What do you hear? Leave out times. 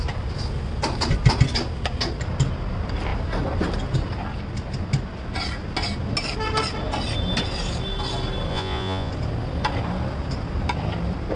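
Steel ladle scraping and stirring thick pav bhaji across a large hot tawa, with sizzling.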